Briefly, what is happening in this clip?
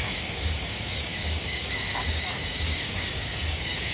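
A flock of American flamingos calling.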